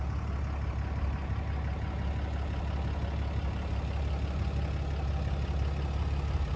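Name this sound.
engine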